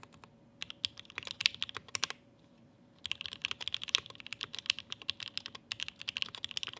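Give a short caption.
Continuous typing on a plateless, foamless Tofu60 aluminium-case mechanical keyboard with H1 switches spring-swapped to 72 g Sprit springs, lubed with Krytox 205g0 and filmed, under ePBT keycaps.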